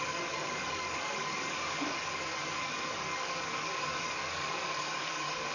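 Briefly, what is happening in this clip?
Gerber Aquasaver toilet refilling after a flush: a steady hiss of water through the tank's fill valve.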